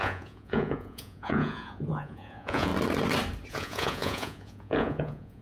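Tarot cards being shuffled by hand: a few sharp clicks of the cards early on, then a dense rustling shuffle of about two seconds in the middle, and another click near the end.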